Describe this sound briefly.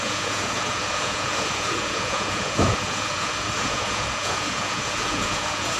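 Steady hiss of an aquarium filter running and water circulating, with a few faint clicks.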